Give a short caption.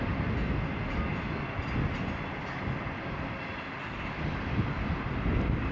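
Double-stack intermodal freight cars rolling past, steel wheels rumbling steadily on the rails.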